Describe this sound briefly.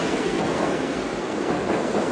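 New York City subway trains running through an underground station.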